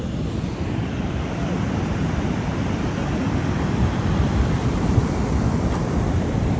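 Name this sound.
weir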